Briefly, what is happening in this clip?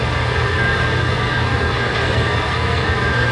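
Steady machine hum with several steady high tones over it, and a few faint clicks.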